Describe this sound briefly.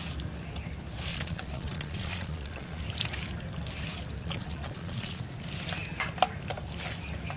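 Small wet fish being mixed with turmeric by hand in a steel plate: uneven squelching and rustling.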